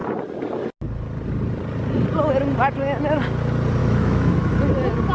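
Motorcycle engine running with a steady low rumble while riding, with voices over it. The sound drops out for a moment about half a second in.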